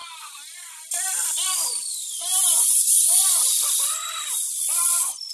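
A man's short, rhythmic cries of "ah" in the dentist's chair, about two a second and louder from about a second in, sounding more pleasured than pained, over the high hiss and whine of a dental drill.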